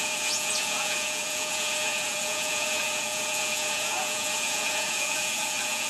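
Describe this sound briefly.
Large vertical band saw running with a steady whine while its blade cuts lengthwise through a big log.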